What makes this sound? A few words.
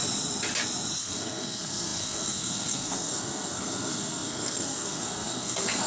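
propane stove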